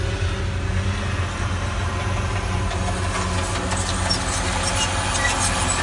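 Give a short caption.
Heavy equipment engines running steadily, a low droning hum heard through a machine's cab window.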